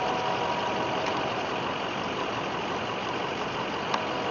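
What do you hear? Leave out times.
A steady mechanical hum like a running engine.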